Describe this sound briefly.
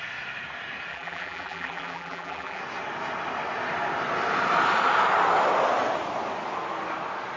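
W-class 4-8-2 steam locomotive W 945 passing with its train: a steady rattle and rumble of wheels on the rails.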